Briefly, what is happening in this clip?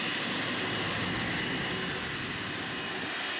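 Airbus A330-243 MRTT's two Rolls-Royce Trent 772B turbofans running at taxi power as the jet rolls past: a loud, steady jet rush with a low hum underneath.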